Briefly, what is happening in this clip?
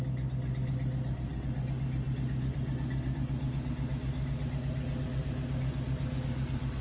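A 1971 Chevrolet C10's V8 idling steadily through dual exhaust with Flowmaster-style mufflers.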